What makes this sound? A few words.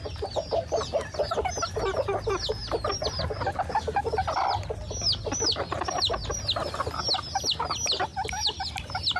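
chicken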